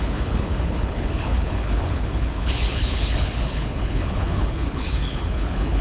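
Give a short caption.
Loaded autorack freight cars rolling slowly past with a steady low rumble of wheels on rail.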